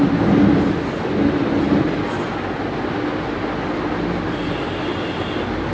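Steady background hum and hiss, like a room fan or air cooler, with a few faint handling sounds in the first two seconds.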